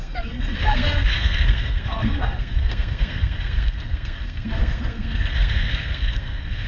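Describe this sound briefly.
Wind buffeting the microphone over water rushing and splashing along a rowing shell.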